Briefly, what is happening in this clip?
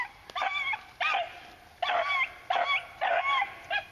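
Beagle hounds baying on the trail of a freshly jumped rabbit.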